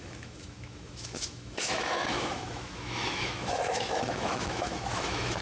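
A sudden knock about one and a half seconds in, then steady scraping and clunking from handling a removed car wheel and shifting on a rolling shop stool over a concrete floor, with a low steady hum underneath.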